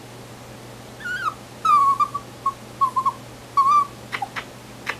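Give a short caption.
Papillon dog squeaking: short, high-pitched whines, each dipping in pitch as it starts, in two runs of several squeaks each, an attention-seeking cry.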